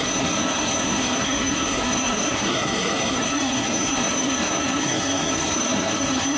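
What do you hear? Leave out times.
A helicopter's turbine engine running steadily, heard from aboard: an even rushing noise with several constant whining tones.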